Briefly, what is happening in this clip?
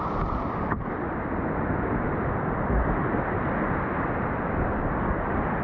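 Steady, loud rush of whitewater rapids around a kayak running them, with spray splashing over the boat and camera.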